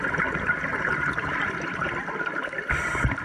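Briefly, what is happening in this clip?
A scuba diver breathing underwater through a Mares regulator.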